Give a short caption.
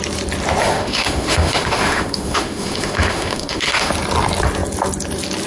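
Wooden spoon stirring a thick, moist cornbread dressing mixture, freshly wetted with chicken broth, in a mixing bowl: faint, irregular squishy scrapes and soft knocks.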